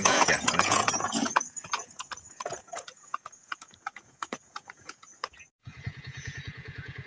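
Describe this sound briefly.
Horse's hooves clip-clopping on a dirt road as a cart loaded with green fodder passes close by.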